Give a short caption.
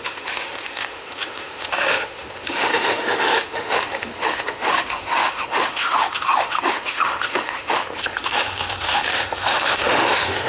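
Refrozen ice bars coated in matcha tea powder being bitten and chewed in big bites, close to a clip-on microphone: a long, rapid, irregular run of sharp crunches.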